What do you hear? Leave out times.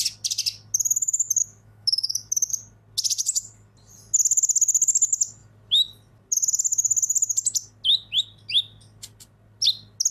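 Caged male kolibri ninja sunbird singing energetically.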